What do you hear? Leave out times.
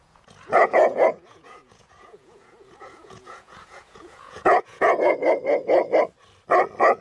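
Tibetan Mastiffs barking.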